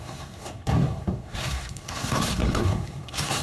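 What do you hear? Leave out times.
Clear plastic bags crinkling as bagged plastic shaker bottles are handled and lifted from a cardboard box, with scattered sharp knocks as they are set down.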